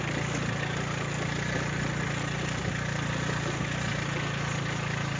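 TVS NTorq 125 scooter's single-cylinder engine running steadily at low riding speed over a rough, wet dirt track, a constant low hum with no revving up or down.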